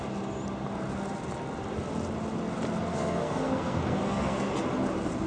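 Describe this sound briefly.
A brass band playing faintly in the distance.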